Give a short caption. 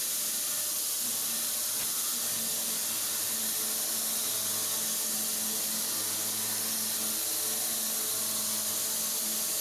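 Parpas THS100X machining centre's TMT50 milling head cutting a pocket in a metal block.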